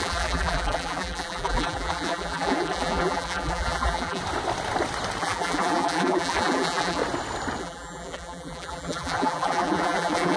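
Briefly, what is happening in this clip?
Dogs running and splashing through shallow floodwater on a lawn.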